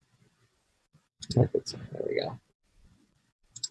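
Two sharp computer mouse clicks, one about one and a half seconds in and one near the end, while a page is chosen from a menu. Between them is about a second of a low, wordless voice sound. Otherwise near silence.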